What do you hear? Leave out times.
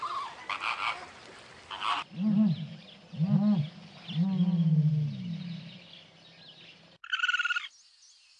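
A run of different animal calls, cut one after another. It opens with repeated calls from a flock of flamingos and moves to low calls.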